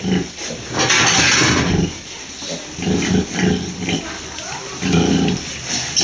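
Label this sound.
pig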